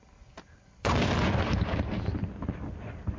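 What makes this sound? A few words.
explosion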